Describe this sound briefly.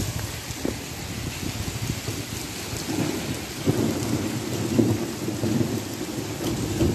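Heavy rain falling steadily.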